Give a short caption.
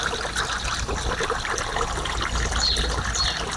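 Shallow woodland stream trickling steadily over leaves and stones, with a few brief high chirps, some in pairs, at intervals.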